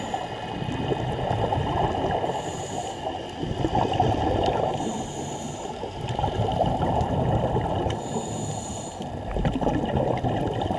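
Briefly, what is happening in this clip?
Scuba breathing underwater through a regulator.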